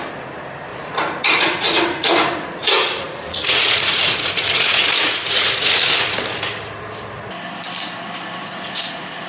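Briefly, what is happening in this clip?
Irregular metallic clinking and clattering of steel welding-cart parts being handled and bolted together, with hand tools knocking against the sheet steel.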